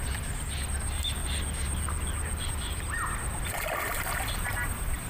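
A brief splash at the water surface about three and a half seconds in, a few quick sharp splashing sounds over about half a second, above a faint low background rumble.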